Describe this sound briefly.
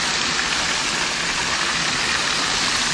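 Steady hiss of water spilling over a low concrete weir into the creek, even and unbroken.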